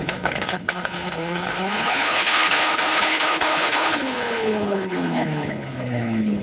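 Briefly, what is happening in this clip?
Car engine revving.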